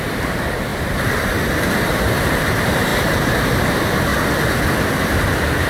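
Small surf breaking and washing up a sandy beach: a steady rushing wash that swells slightly about a second in.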